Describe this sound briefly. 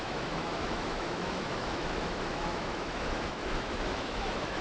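Ocean surf breaking and washing up a sandy beach in a steady wash, with wind noise on the microphone.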